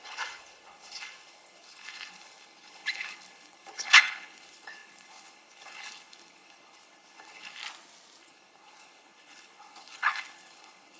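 Seasoned pickled radish strips being tossed and squeezed by a gloved hand in a glass bowl: irregular wet squishing and rustling about once a second, the loudest a little before the middle.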